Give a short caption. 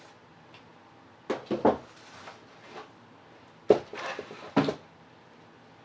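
Knocks and clatters of a painted canvas board and cardboard egg-carton supports being shifted and set down in a plastic tub. They come in four short groups.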